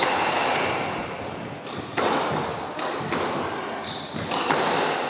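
Squash rally: the ball is struck by rackets and smacks off the court walls, several sharp impacts ringing in the enclosed court, with short squeaks of shoes on the wooden floor between them.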